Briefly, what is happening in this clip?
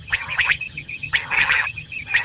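Female common quail calling over and over.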